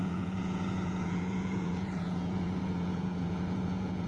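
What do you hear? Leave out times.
Combine harvester running while cutting wheat: its diesel engine and threshing machinery give a loud, steady drone.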